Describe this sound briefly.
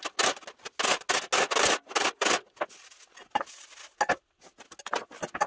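Body hammer tapping out dents in a steel pickup tailgate.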